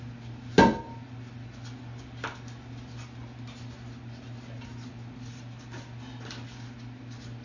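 A sharp clink of hard porcelain and metal, ringing briefly, about half a second in, as a toilet tank's mounting bolts and hardware are handled; a smaller click follows a couple of seconds later, then faint ticks. A steady low hum runs underneath.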